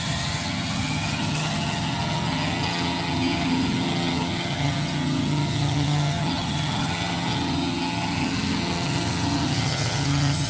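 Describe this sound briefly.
Turbocharged Corvette V8 running on a chassis dyno with a faint turbo whistle.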